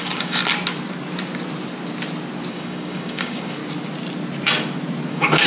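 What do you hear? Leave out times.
Metal parts clinking as rocker arms are set onto an LS engine's cylinder head.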